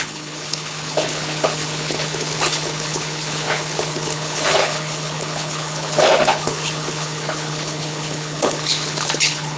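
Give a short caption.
Metal clicking and clinking from hand tools working at the rusty gear housing of an antique two-speed enclosed breast drill, with several spells of rapid, even clicking. A steady low hum runs underneath.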